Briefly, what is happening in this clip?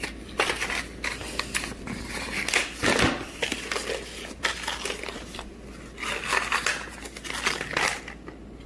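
Paper and packaging rustling and crinkling in irregular bursts as a paper envelope of dog pills is handled, with scattered small clicks and taps.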